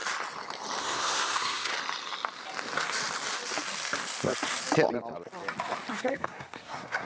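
Shrimp fried rice sizzling on a Skottle propane disc griddle as it is scooped out: a steady hiss with a few scrapes that fades out about five seconds in.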